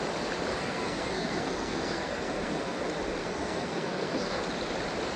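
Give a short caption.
Steady rushing of a river's flowing current in the main channel.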